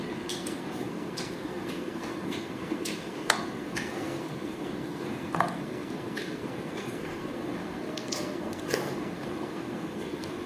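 Close-up eating sounds: wooden chopsticks tapping and clicking against the dish at irregular moments, the loudest about three and a half seconds in, with soft chewing of sticky rice. A steady low hum runs underneath.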